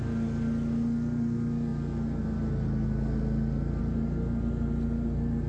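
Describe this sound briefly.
Lawn mower engine running steadily at constant speed, a loud even drone.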